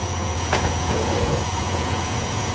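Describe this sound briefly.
Canister vacuum cleaner running steadily, a dense rushing noise with a faint high whine, as the floor nozzle is pushed along the floor beside a wall. Occasional short clicks and knocks from the nozzle and wand.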